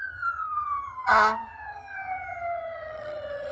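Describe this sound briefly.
Fire truck engine rumbling.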